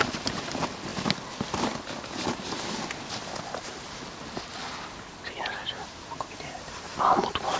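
Low whispering close to the microphone over faint, irregular clicking and crunching: a beaver gnawing bark off a branch.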